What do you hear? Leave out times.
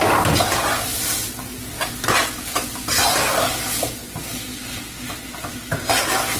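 A spoon stirring and scraping a ground beef mixture in a saucepan while it sizzles, in repeated strokes.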